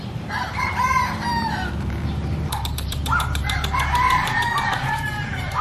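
A rooster crowing twice, each crow a drawn-out call, the second longer than the first.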